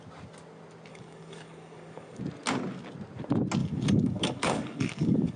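The door of a 1938 Buick Special convertible being swung shut, heard as a cluster of sharp knocks, clicks and low thuds through the second half, after a couple of quiet seconds.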